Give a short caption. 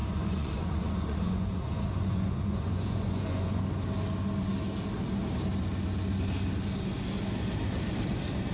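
A long train of coal hopper cars rolls past, with steel wheels rumbling and clattering on the rails over a steady diesel engine drone.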